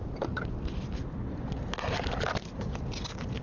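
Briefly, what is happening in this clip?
Steady wind rumble on the small onboard camera's microphone, with irregular scraping and crackling as the plane and camera are handled. The electric motor is not heard running.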